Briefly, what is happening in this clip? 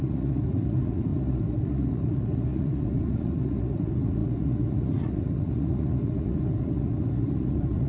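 Steady cabin rumble of a Boeing 757-300 airliner in flight: engine drone and airflow noise heard from inside the passenger cabin, unchanging throughout.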